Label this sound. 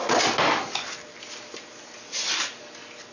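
drill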